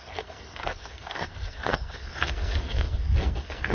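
Goat kids moving about on wooden floorboards, hooves tapping irregularly, while they rustle and nibble leafy greens.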